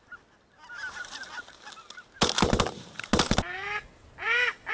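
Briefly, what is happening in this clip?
Greater white-fronted geese calling overhead.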